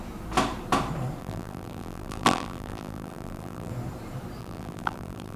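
Handling noise close to the microphone: three short soft knocks in the first three seconds, then a faint click about five seconds in, over a low steady room hum.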